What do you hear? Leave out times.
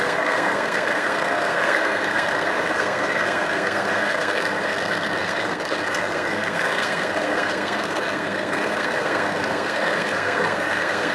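A sustained electrical arc from a short-circuit fault on a utility pole's power line, burning continuously with a loud, steady crackling buzz.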